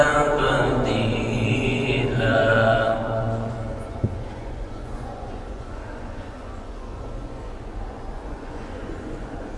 Sultanahmed Camii, Istanbul - Quran recitation
Istanbul, Turkey, 5 September 2010